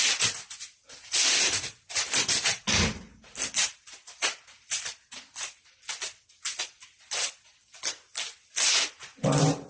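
A string of short swishes and scuffs as a pair of Krabi Krabong practice sticks is swung through a form and bare feet move and pivot on the floor. There is a low thump about two and a half seconds in and a heavier sound near the end.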